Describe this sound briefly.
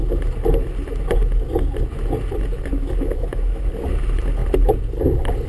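Choppy harbour water slapping and splashing irregularly against a small boat's hull, over a steady low rumble of wind on the microphone.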